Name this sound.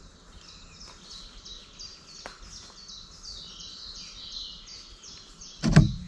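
wildlife chirping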